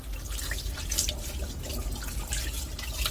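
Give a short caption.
Water running from a hose over hands washing goat intestines and tripe, with continual splashing and dripping.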